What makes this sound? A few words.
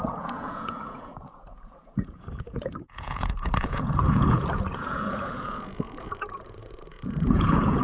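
underwater noise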